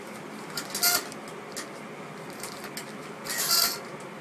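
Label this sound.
shower curtain rings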